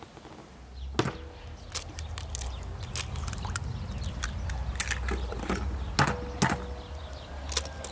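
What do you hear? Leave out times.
Liquids pouring and splashing into a glass mixing bowl as bread dough ingredients go in, with sharp clinks now and then.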